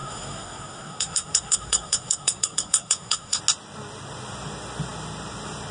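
A quick, even run of about fourteen light metallic taps, about five a second, lasting a couple of seconds: an emptied 6.5 Grendel cartridge case tapped against a powder scale pan to knock out the last of its spherical powder.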